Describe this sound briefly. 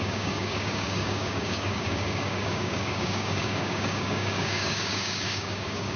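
High-pressure water spray hissing as it washes down a tractor, over the steady low drone of a running motor.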